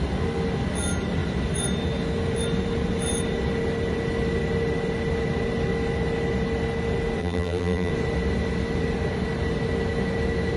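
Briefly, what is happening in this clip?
Steady, loud engine and airflow noise inside an Ilyushin Il-76 four-engined jet transport in flight, with several whining engine tones over it.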